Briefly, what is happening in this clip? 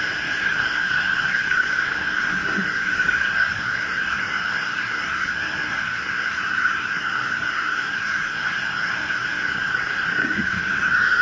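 Kawasaki Ninja 300's parallel-twin engine running under way at a steady cruise, heard from the rider's helmet with a steady rushing noise.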